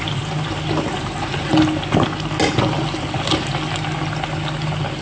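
Battered courgette flowers deep-frying in hot oil, a steady sizzle and bubbling, with a few sharp clicks about two, two and a half and three and a half seconds in.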